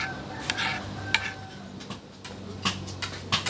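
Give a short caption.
Metal fork clinking and scraping against a plate in irregular sharp ticks while someone eats.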